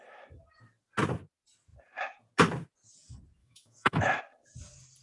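Feet landing on a rug over a wooden floor during jump squats: several dull thuds, roughly one every second and a half, with hard breathing in between.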